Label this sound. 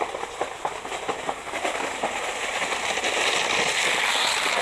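snow shovel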